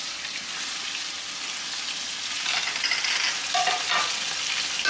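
Chicken pieces sizzling steadily as they fry in ghee with onions, tomatoes and green chillies in a large metal pot. A few short knocks and scrapes sound about three to four seconds in, and a sharp click near the end.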